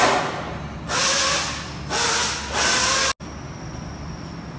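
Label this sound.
compressed air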